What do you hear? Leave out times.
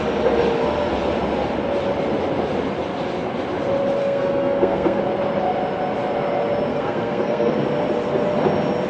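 Kobe Municipal Subway 1000 series train with Hitachi GTO-VVVF drive running between stations, heard from inside the car: steady rolling noise with occasional rail-joint clicks and a few faint whining tones that drift slightly in pitch.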